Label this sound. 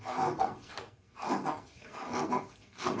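scissors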